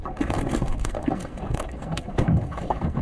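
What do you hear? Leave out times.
Sea water slapping and splashing against a small wooden fishing boat's hull, with scattered knocks and clatter on the boat.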